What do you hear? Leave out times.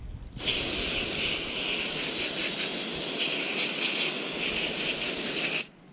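Pistol-grip garden hose spray nozzle hissing as it sprays water over a small piece of raw bird breast held in a gloved hand.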